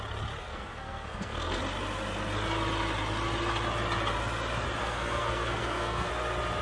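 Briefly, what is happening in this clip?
Kubota M6040 SU tractor's diesel engine running while plowing, a steady low rumble with pitch that wavers up and down.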